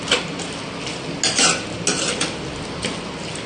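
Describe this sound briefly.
Metal spatula scraping and clacking against a pan while stirring chicken pieces frying in oil. The clacks come at an irregular pace over a steady sizzle.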